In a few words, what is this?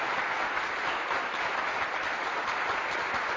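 applause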